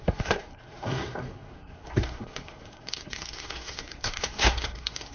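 Shiny plastic trading-card pack wrappers being handled and one torn open by hand: crinkling and tearing in irregular bursts, loudest near the end.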